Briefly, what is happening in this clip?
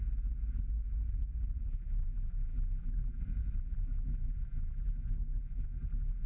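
Jeep Patriot driving along a dirt road, a steady low rumble of engine and tyres on the dirt.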